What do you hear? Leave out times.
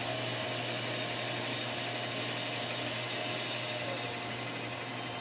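Bandsaw running and cutting a curve through a thick glued-up hardwood board of purpleheart, maple and bloodwood strips. A steady motor-and-blade whine whose pitch dips briefly a few times as the blade is fed into the wood.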